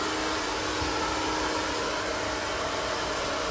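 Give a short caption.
iTeraCare terahertz health blower, a handheld hair-dryer-like device, running steadily: an even rush of blown air with a constant hum underneath.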